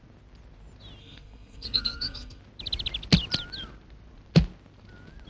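Birds chirping and whistling, with two car doors of a Hindustan Ambassador shut with a thud one after the other, the first a little before three and a half seconds in and the second about a second later.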